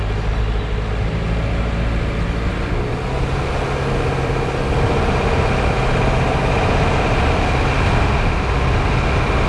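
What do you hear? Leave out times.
Car driving on a road, with a steady low rumble of road and tyre noise.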